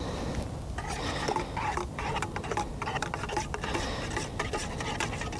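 Folding titanium spoon stirring instant coffee, scraping and clinking against a metal pot: a quick, irregular run of light scrapes and ticks starting about a second in.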